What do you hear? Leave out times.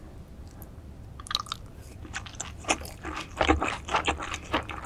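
Close-miked eating sounds: wet chewing, smacking and dense popping clicks from a mouthful of raw oyster topped with salmon roe.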